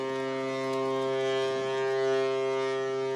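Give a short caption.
Ship's horn sounding one loud, long, steady blast.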